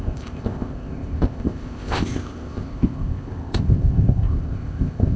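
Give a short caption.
Wind buffeting the microphone on a bass boat's bow, with small waves slapping against the hull in short splashes.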